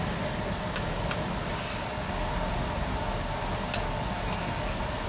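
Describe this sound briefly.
Steady machine-like rumble and whir, even throughout, with a few faint clicks.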